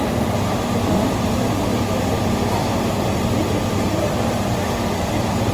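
Steady low hum and rumble of background noise, even throughout, with no distinct hits standing out.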